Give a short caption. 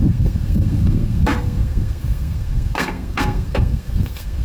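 Repeated hammer blows on a screwdriver wedged against a truck's front brake caliper, used as a drift to work the caliper loose for a pad change. The blows are sharp, ring metallically, and come in irregular runs with short pauses between them.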